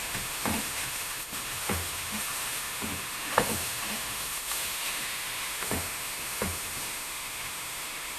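Chicken, vegetables and spices sizzling in butter in a granite-coated pot while a wooden spoon stirs them, with a steady hiss and a few short knocks and scrapes of the spoon against the pot, the sharpest about three and a half seconds in.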